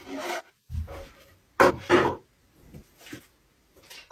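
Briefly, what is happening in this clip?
Handling noise of boards and plastic water bottles being lifted and stacked on each other.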